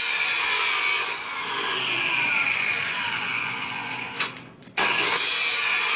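Abrasive chop saw cutting a flat steel strip: a loud, hissing grinding noise that eases off about a second in, its pitch slowly falling, then starts again abruptly at full strength about four and a half seconds in.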